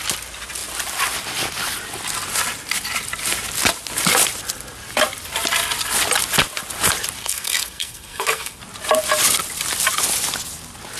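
Green and dry wooden branches being snapped and broken by hand, with sharp cracks of breaking wood, the two loudest about halfway through. Between them, sticks and dry grass rustle and crackle as the wood is handled and laid on the ground.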